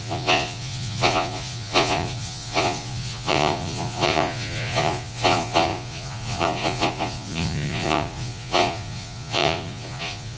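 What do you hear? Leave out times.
A spatula stirring chopped almonds, cashews and pistachios in a little ghee in a metal kadai.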